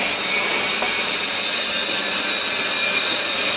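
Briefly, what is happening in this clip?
YX-series horizontal flow-wrapping machine and shrink tunnel running: a steady mechanical drone with a constant hum.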